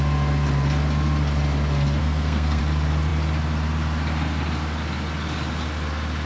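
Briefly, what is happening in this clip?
Branson 4520 tractor's diesel engine running steadily as it pulls a box blade over dirt.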